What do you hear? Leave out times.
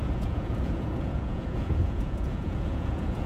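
Car driving on a highway: steady engine and road noise, strongest in the low range.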